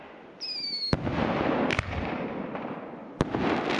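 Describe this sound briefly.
Aerial fireworks going off at night.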